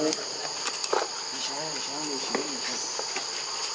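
A baby macaque giving short, arching whimper calls: a couple at the start and a run of about four around the middle, over a steady high-pitched drone of insects.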